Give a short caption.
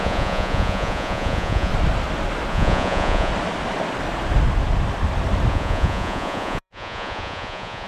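Rushing water of a rocky mountain stream and waterfall, a steady roar that jumps abruptly in level and tone a few times, with brief dropouts. Through the louder middle part there is extra low, uneven rumble of wind on the microphone.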